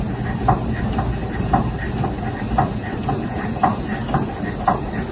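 Stuart Turner Williamson model vertical steam engine running slowly, giving soft, regular clicking beats about twice a second that alternate stronger and weaker.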